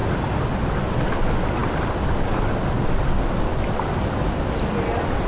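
Evening outdoor ambience: short, high-pitched chirping trills of a few quick notes each, repeating every second or so, over a steady low rumble.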